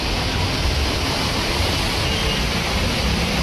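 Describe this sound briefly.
Road traffic driving through floodwater: a steady rush of water and tyre noise.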